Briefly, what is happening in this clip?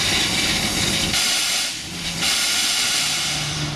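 Steady hiss of escaping steam from the small 0-4-0 saddle tank steam locomotive Dunlop No 6.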